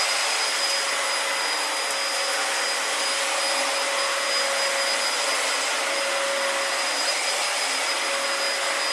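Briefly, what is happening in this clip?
Bagless upright vacuum cleaner running at full speed: a steady motor whine over a broad rush of air.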